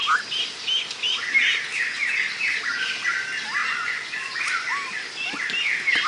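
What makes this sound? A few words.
trickling water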